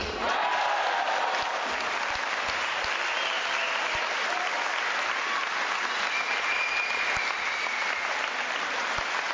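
Crowd of spectators applauding the end of a badminton rally, breaking out about half a second in and continuing steadily, with a few shouts over it.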